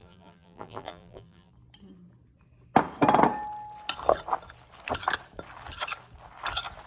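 A spoon and wooden pestle clinking, knocking and scraping in a clay mortar as rice noodles and shrimp are tossed. There are faint scattered clicks at first, then a loud clatter with a brief ring about two and a half seconds in, followed by a quick run of clinks and knocks.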